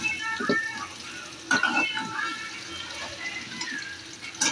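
Cauliflower florets sizzling and crackling in hot oil in an iron kadai. A metal spatula scrapes and clinks against the pan twice, about two seconds in and near the end, as the pieces are lifted out.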